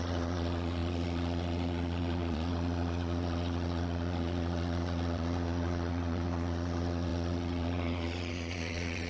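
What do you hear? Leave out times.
Zetor tractor's diesel engine running steadily under load while pulling a mounted plough through the soil, heard from inside the cab.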